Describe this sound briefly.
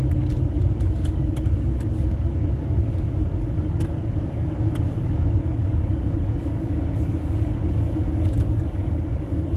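Tyre and road noise inside a car at highway speed: a steady low rumble with a hum, from tyres rolling on saw-grooved concrete pavement.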